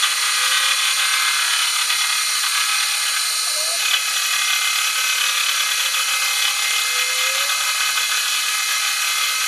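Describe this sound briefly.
Metal lathe running, its cutting tool turning down a metal workpiece spinning in the chuck: a steady high whine and cutting hiss, with a few short squeaks that slide up or down in pitch.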